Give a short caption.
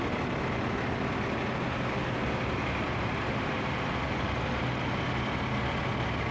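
Heavy truck's Cat C13 diesel engine idling steadily.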